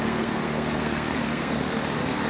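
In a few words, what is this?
engine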